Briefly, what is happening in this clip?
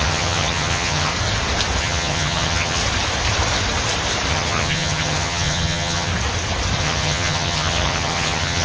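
Steady rain falling on the flooded ground, an even hiss that never lets up, with low rumbles now and then.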